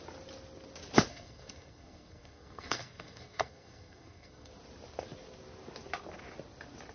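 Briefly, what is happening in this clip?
Scattered sharp snaps and cracks of twigs and branches, with brush rustling, under someone climbing about in a wind-thrown tree.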